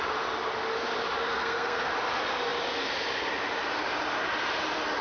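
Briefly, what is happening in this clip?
Boeing 787-9's Rolls-Royce Trent 1000 turbofan engines running at taxi power as the airliner taxis past.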